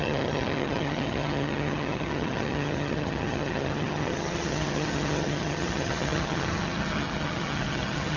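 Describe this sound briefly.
Freight train cars (boxcars, flatcars and tank cars) rolling past at a level crossing, a steady rumble with the clickety-clack of wheels over the rail.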